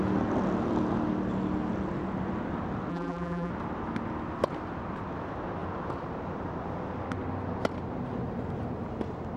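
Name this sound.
tennis ball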